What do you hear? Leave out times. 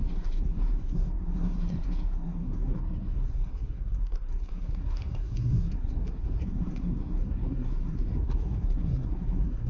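Steady road and engine rumble heard from inside the cabin of a moving Nissan Y62 Patrol.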